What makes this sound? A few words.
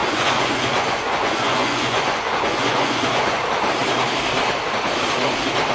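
freight train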